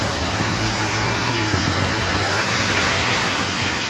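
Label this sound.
ocean waves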